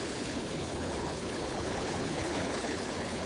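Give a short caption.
Freight train of covered hopper cars rolling past: a loud, steady rumble and clatter of steel wheels on the rails, with a few brief high wheel squeals.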